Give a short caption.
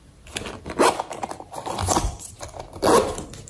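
Hands handling small hard plastic containers, a pineapple-shaped container and a nail polish bottle.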